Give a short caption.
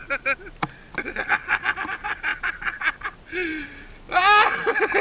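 A man laughing in rapid, high-pitched bursts.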